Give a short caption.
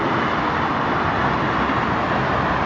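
Steady urban road-traffic noise, a dense rush of passing cars. Its character shifts abruptly several times.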